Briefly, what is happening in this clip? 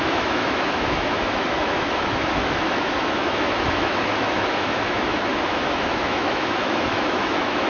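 Whitewater rapids of a river wave rushing steadily, an unbroken roar of breaking water.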